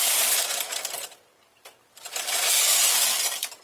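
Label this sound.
knitting machine carriage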